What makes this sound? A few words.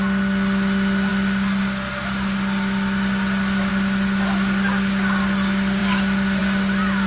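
ladder truck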